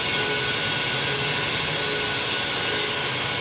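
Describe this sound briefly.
Crankshaft grinding machine's abrasive wheel grinding a steel crankshaft journal to size: a steady high grinding hiss over the hum of the machine's motors.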